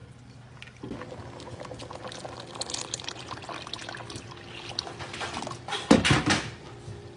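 Liquid sounds from a steel pot of thick soup on the stove: bubbling and sloshing with scattered small pops. A steady hum joins about half a second in, and there is one louder splash-like burst about six seconds in.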